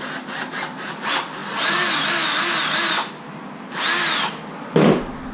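Cordless drill boring a hole through a rubber rod-holder tab into 1.5-inch PVC pipe. It starts with a few short trigger pulls, then runs longer with its motor speed wavering under load, then makes one more short run. A sharp knock comes about five seconds in.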